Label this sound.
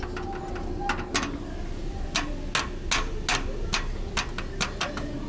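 taps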